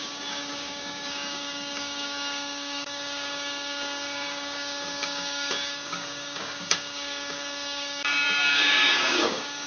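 Steady electrical hum with a few faint clicks, then a louder rustle and a couple of sharp knocks near the end.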